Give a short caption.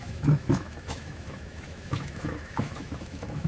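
A few faint, scattered knocks and taps from gear being handled among shoreline rocks.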